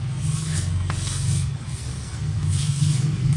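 Hands rubbing a dry flour mixture against the sides of a plastic bowl in several short, hissy strokes. A steady low hum runs underneath.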